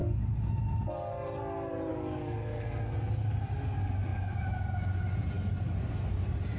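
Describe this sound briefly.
Approaching freight train's multi-chime locomotive horn sounding the grade-crossing signal (long, long, short, long), the last note sliding down in pitch as the locomotive passes. Under it a railroad crossing bell rings steadily.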